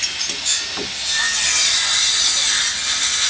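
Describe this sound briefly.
Continuous rasping and scraping of timber, with a few sharp knocks.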